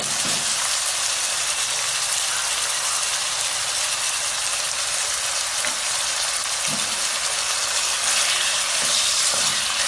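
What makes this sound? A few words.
frying food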